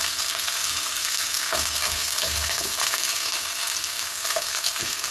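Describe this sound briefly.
Sliced onions sizzling in hot oil in a nonstick wok, with a wooden spoon scraping and knocking against the pan as they are stirred. They are being sweated with a pinch of salt to soften rather than brown.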